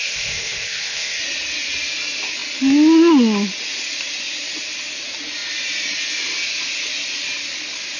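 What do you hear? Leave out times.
Steady hiss of flowing river water.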